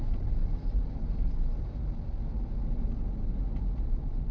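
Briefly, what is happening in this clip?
Car driving: a steady low rumble of road and engine noise.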